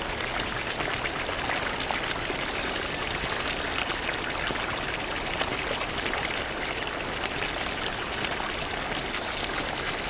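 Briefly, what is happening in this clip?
Water fountain splashing and pouring steadily into its basin, an even, unbroken rush of falling water.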